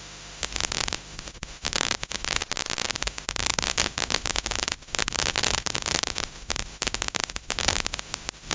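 Harsh, irregular crackling like static or clipping in the audio, starting about half a second in: dense sharp crackles across every pitch, broken by short gaps.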